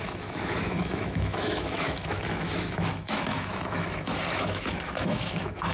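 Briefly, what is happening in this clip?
Hands squeezing and kneading soaked, mushy Palmolive soap bars in a tub of sudsy water, making wet squishing and crackling in uneven strokes with a few brief pauses.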